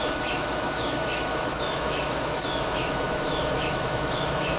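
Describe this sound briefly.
HTS DC induction heating machine running, its electric motor turning the aluminium billet in the superconducting magnet's field.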